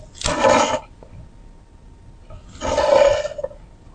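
A sharp click, then two faint breathy exhales about two seconds apart.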